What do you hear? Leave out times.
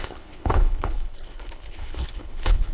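Foil trading card pack wrappers and box packaging being handled, crinkled and torn open: a run of irregular crackles and short rips.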